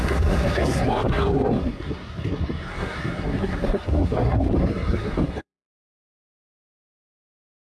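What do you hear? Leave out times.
Wind buffeting a phone microphone in heavy, uneven gusts, over small waves lapping at the shoreline.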